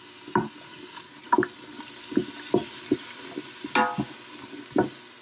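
Diced onions sizzling in an Instant Pot's stainless steel inner pot on the sauté setting, while a wooden spoon stirs them, knocking and scraping against the pot about once a second.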